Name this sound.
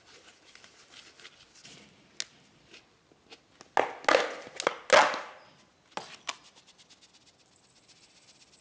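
pouring pellets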